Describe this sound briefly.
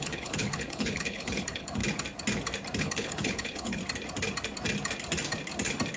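Hand-operated bat rolling machine pressing a 2021 Easton Maxum Ultra composite BBCOR bat between its rollers.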